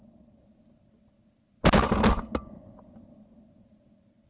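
A loud shotgun shot about two seconds in, with a short echo trailing off.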